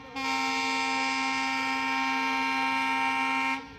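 Diesel locomotive's horn sounding in blasts at one steady pitch: a blast that cuts off just after the start, then one long blast of about three and a half seconds, and another short blast beginning near the end.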